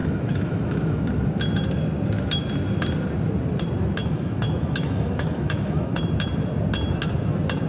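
Farrier's hammer striking hot horseshoe iron on an anvil in steady blows, about three a second, each with a short metallic ring, over a steady background hum.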